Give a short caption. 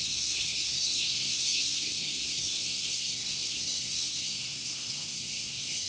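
Cicadas singing, a dense, shrill high-pitched buzzing chorus.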